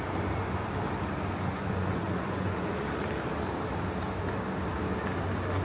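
Steady city traffic noise with a constant low engine hum.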